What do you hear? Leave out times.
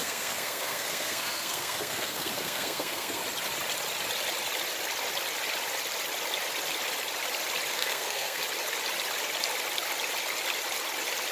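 Water rushing and splashing steadily over a stony edge at the shore, a continuous flowing-water sound.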